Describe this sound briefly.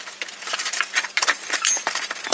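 Hammer striking the wooden cross braces of a canvas strainer frame.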